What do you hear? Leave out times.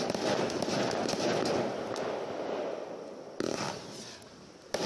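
600-shot compound firework cake firing in a dense, rapid stream of shots and bursting stars.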